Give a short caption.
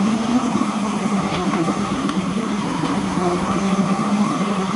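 Steady roar of a commercial gas wok stove's burner, with a few faint light clicks of utensils against a steel bowl.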